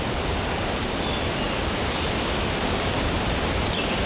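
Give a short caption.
Forest ambience: wind rustling through the leaves as a steady hiss.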